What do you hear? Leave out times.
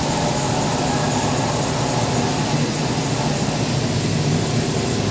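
Cincinnati Milacron Arrow 1250 vertical machining center jogging its table along the X axis.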